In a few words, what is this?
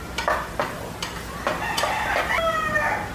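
stirring spatula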